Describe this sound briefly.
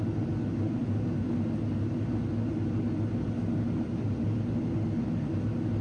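In-cabin noise of a Boeing 777-300ER climbing out, its General Electric GE90-115B turbofans running with airflow over the fuselage: a loud, steady low drone that does not change.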